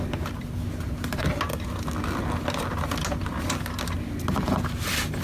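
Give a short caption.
Hole-punched paper sheets being handled and slipped onto a metal wire binding comb.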